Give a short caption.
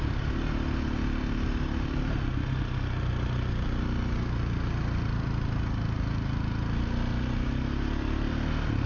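KTM 520 dirt bike's single-cylinder four-stroke engine running on the move, its note rising and falling with the throttle.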